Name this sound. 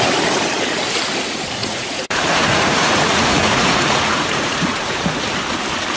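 sea waves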